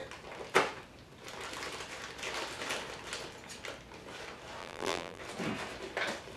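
Scissors cutting and working at the top of a mailer bag, with a sharp snip about half a second in and irregular rustling and crinkling of the packaging.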